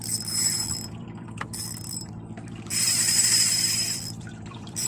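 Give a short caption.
A small fishing boat's engine running steadily at idle, a low hum, with several short bursts of hissing noise over it.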